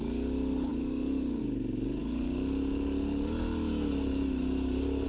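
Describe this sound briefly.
Yamaha Ténéré 700 World Raid's parallel-twin engine running under load, the throttle opened and eased again and again so the note rises and falls. It starts quieter.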